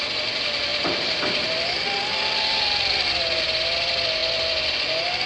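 Electric drive motor and gearbox of an R/C crawler truck whining. The pitch rises and falls with the throttle: up about one and a half seconds in, down through the middle, and up again near the end.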